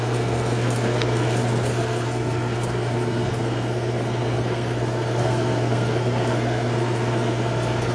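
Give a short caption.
A steady low mechanical hum with several faint steady tones above it, like a fan or air-conditioning unit.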